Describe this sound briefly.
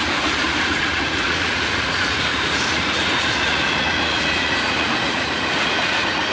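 Conrail diesel freight train passing close by.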